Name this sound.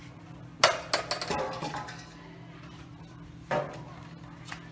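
basin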